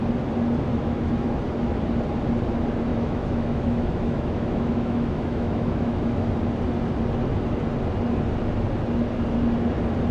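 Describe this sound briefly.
Steady mechanical hum with a constant low tone.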